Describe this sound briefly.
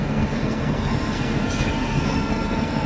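Pinch plate rolling machine running as its rolls feed the plate through to form a cone: a steady motor and gear hum.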